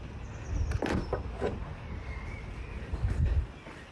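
Handling sounds on a convertible's rear deck and soft-top cover: a sharp click about a second in, a few light ticks, and a dull thump near the end.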